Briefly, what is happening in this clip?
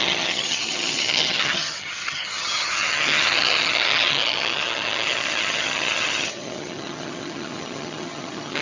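Vacuum cleaner running, its hose nozzle sucking up bread and food off a tile floor. The rush of suction and its whine change abruptly several times, as food blocks and clears the nozzle.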